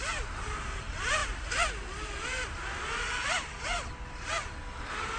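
FuriBee DarkMax 220 racing quad's brushless motors and propellers whining on a 5S battery, the pitch jumping up and falling back in quick surges about seven times as the throttle is blipped.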